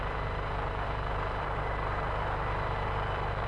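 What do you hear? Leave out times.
Steady background hiss with a faint, even electrical hum: the room tone of the studio.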